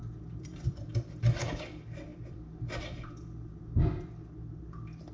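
A kitchen knife scraping along a fish on a wooden cutting board, with sharp knocks against the board. The loudest knocks come about a second in and again about three and a half seconds in.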